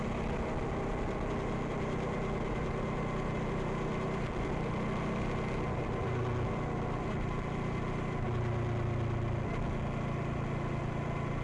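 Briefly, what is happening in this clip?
A car's engine hum and road noise heard from inside the cabin, loud and steady, recorded by a dashcam microphone. The engine's low hum shifts up and down in pitch a few times as the car drives along.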